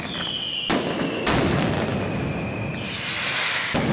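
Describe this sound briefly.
Mascletà: strings of firecrackers going off in rapid bangs.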